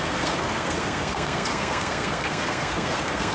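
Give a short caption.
Steady rain falling: an even hiss with scattered sharper ticks of individual drops.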